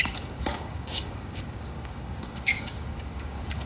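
Tennis rally on a hard court: three sharp pops of the ball off racket strings and off the court surface, about a second and then two seconds apart, over a steady low rumble.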